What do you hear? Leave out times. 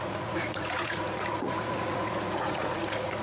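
Wooden canoe paddle dipping and pulling through river water.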